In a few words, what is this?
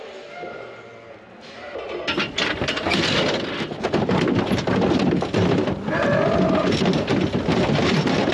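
sheep hooves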